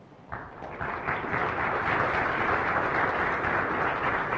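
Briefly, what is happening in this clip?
Audience applauding at the close of a talk.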